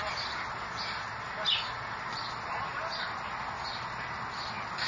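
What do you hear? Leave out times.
Steady low room noise with a few faint clicks and rustles from a plastic model truck cab being handled and turned.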